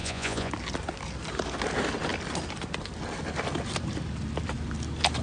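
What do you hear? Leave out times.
Deer eating from a hand at close range: quiet crunching and chewing, with scattered small clicks.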